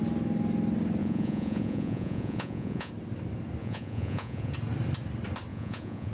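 Sharp, irregular metal taps and clinks of a hand tool working on a stripped motorcycle's steering head. They come two or three a second from about two and a half seconds in, over a steady engine hum that drops back at about the same time.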